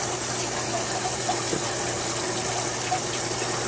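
Aquarium filter and air bubbler running: a steady rush of bubbling water over a constant low hum.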